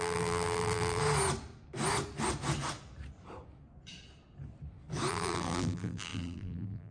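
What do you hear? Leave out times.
A cordless drill bores holes in timber with a small Forstner bit, in repeated runs of a steady motor whine.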